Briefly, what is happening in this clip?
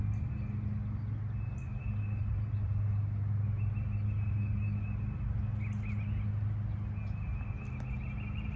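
Outdoor woodland ambience: a steady low hum with short high bird chirps scattered through it and a few faint ticks.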